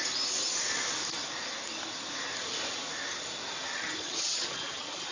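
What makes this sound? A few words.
background noise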